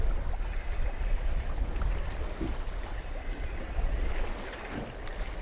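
Wind buffeting the microphone in uneven gusts with a heavy low rumble, over the wash of the sea around a small boat.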